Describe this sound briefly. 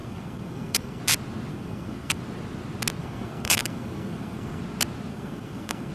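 Steady low rush of a river waterfall, with about twenty sharp, irregular clicks and crackles scattered through it that are louder than the water.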